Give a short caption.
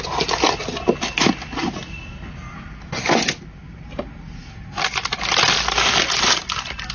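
Clear plastic packaging bag crinkling and being torn open as a toy tractor is unwrapped, the crackle coming and going in irregular spells, with a few sharp clicks.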